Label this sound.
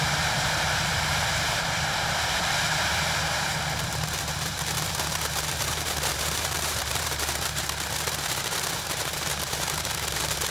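firework fountain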